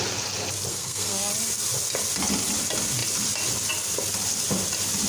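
Onions, tomatoes and whole spices sizzling in hot oil in a metal pot, stirred with a wooden spatula that scrapes and knocks against the pot now and then.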